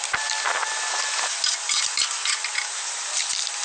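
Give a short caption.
Gravel and a shovel crackling and scraping as loose material is poured into a post hole and shovelled.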